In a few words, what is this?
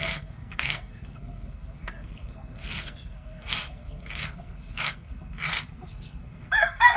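knife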